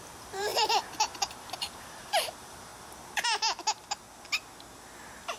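A baby laughing in short bursts, in two main bouts about half a second in and about three and a half seconds in, with single short laughs between.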